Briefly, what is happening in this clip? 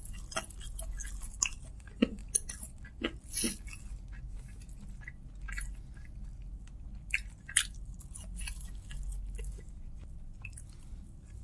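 Close-miked chewing of fried rice eaten by hand.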